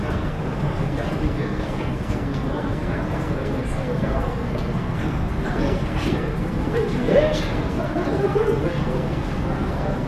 Calgary +15 6th Ave SW bridge
sound of the bridge on the +15 walkway Calgary
Alberta, Canada